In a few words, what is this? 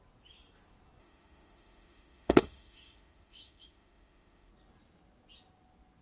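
knock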